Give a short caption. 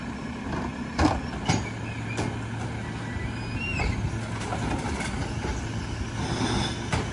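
McNeilus rear-loader garbage truck running steadily, with repeated knocks and bangs as plastic recycling carts are dumped into the rear hopper.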